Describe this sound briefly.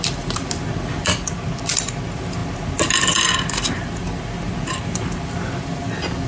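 Thick shell of a large dark-green hard-boiled egg being cracked and picked off by hand.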